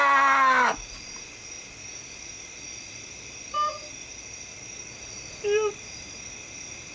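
A man's long, drawn-out yell, sliding slightly down in pitch, that cuts off about a second in. After it there is a faint steady high hum and two short squeaky cries, one about four seconds in and one about six seconds in.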